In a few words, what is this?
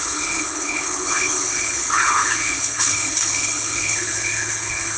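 insect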